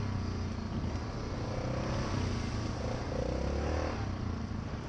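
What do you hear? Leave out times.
ATV (quad) engine running under way, its pitch climbing and falling as the throttle opens and closes and holding steady through longer stretches at speed.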